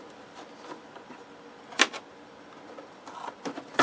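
Handling noise as a metal front panel is worked loose from a wooden instrument case: light taps and rattles, with two sharp knocks about two seconds apart.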